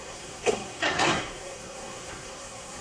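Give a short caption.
A pot of tomatillo sauce sizzling steadily on the stove after hot broth has been added.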